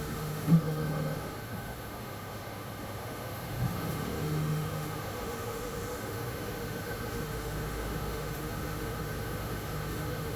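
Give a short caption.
2006 Haas VF-3 vertical machining center milling a metal block with an end mill: a steady machine hum with several held whining tones, broken by a few short, sharper sounds.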